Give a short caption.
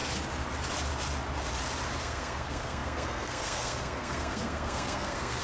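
Food-prep handling at a stainless steel counter.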